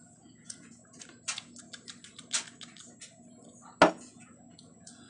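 A man hiccuping once, sharply and loudly, about four seconds in: hiccups brought on by eating very hot sauce. Faint small clicks and ticks come before it.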